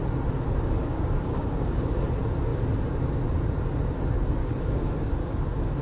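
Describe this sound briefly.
Car being driven, the engine humming steadily under an even, low rumble of tyres on the road.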